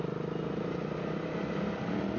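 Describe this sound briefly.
Road traffic and motorcycle engines running.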